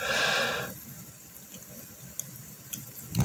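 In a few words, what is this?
handling noise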